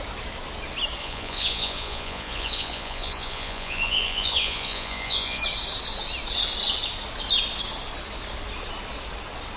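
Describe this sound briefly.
Birds chirping in several spells of short, high calls over a steady faint background hiss of outdoor ambience.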